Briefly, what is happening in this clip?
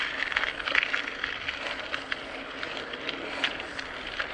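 Wind rushing over the microphone and tyre noise from a two-wheeler rolling slowly on pavement.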